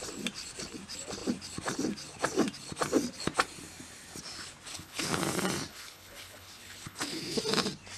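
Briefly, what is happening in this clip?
Rusty steel foot tyre pump's piston and rod being worked by hand in the cylinder. First come scrapes and short squeaks.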